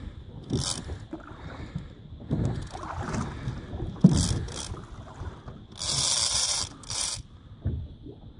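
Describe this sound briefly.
Big-game trolling reel on a heavily bent stand-up rod, working under load against a hooked fish. About ten short hissing, scraping bursts of reel drag and gear noise come at irregular intervals.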